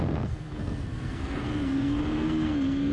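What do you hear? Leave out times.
KTM supermoto's single-cylinder engine ridden hard, revving up and dropping back again and again as it shifts through the gears, heard from a camera mounted on the bike.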